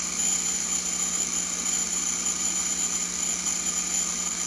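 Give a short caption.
Hydro-Tek SC series pressure washer running steadily, a constant machine drone with a high whine.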